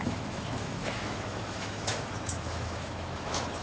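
A dog running on grass, its paws padding in a light patter, with a few faint clicks.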